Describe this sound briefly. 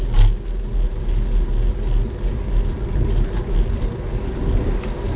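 Wind rumbling on a GoPro's microphone during a slow bicycle ride, with steady road noise from the bike rolling over asphalt.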